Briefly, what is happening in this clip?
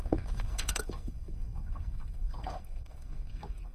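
Steady low rumble of wind on the microphone and water lapping against the hull of a drifting bass boat, with a few sharp clicks and knocks scattered through.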